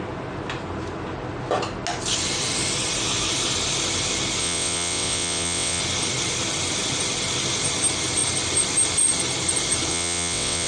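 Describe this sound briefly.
Piezo ultrasonic dental scaler handpiece running with its water spray, its tip held against a quail egg's shell.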